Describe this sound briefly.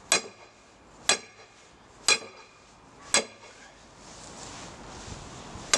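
Hammer blows on the top of a threaded steel rod, driving it down through the timber base frame into the ground.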